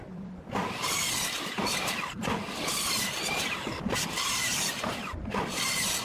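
Electric miter saw cutting through a pine board several times in a row, each cut a burst of high blade noise with short pauses between them.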